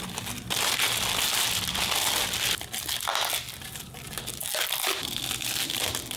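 Clear plastic wrapping rustling on and off as hands pull it off a tinted plastic motorcycle flyscreen.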